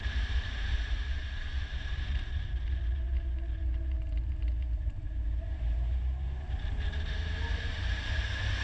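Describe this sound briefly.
Polaris Slingshot roadster driving along a winding road: its engine note rises and falls several times with the throttle, over a heavy low rumble.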